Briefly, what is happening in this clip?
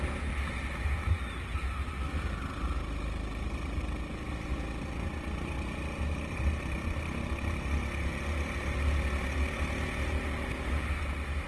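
Honda four-stroke rental go-kart engine running on a lap, its pitch repeatedly rising and falling as the driver accelerates and lifts through the corners. Heavy wind rumble on the microphone runs underneath.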